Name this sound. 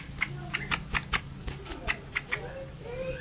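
cage bird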